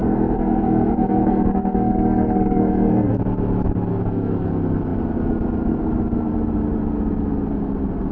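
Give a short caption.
Sport motorcycle engine heard from the rider's seat, slowing down: its pitch falls in several steps as it is shifted down.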